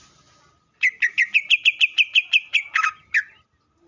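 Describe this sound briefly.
Male cucak ijo (green leafbird) singing loudly.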